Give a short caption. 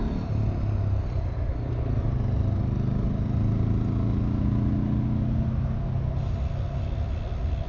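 A vehicle running.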